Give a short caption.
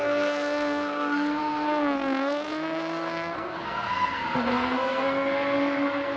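A drift car's engine is held high in the revs as the car slides, with tyres squealing.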